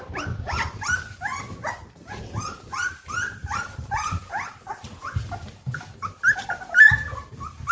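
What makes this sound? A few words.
puppy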